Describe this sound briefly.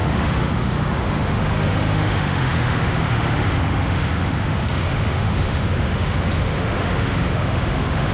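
Steady road traffic: motorbikes and cars passing close by, their engines humming and shifting in pitch over a continuous din.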